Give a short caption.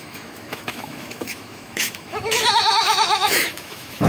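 Beetal goat kids bleating.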